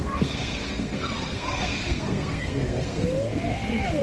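Distant voices of people talking in the background, with a soft hiss that comes and goes.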